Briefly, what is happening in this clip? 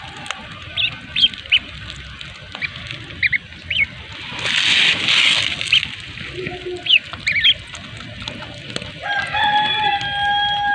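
Ducklings peeping with many short, high, falling chirps, mixed with the clucking of the hen that broods them.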